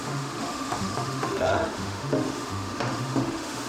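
Scrambled eggs sizzling in a non-stick frying pan while being stirred and scraped with a plastic slotted spatula, with scattered clicks and scrapes of the spatula against the pan over a steady low hum.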